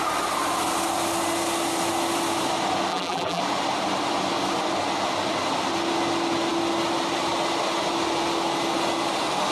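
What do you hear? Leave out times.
Rotary floor sander running on a wooden floor, with its dust extractor drawing air through the hose: a steady, even machine noise with a humming tone that comes and goes.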